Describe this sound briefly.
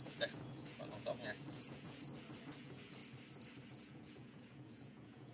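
Male fighting crickets chirping.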